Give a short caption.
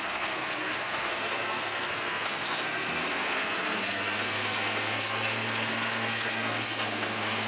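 John Deere 8100 tractor's six-cylinder diesel running steadily under load, heard from inside the cab while pulling a disk ripper through the ground.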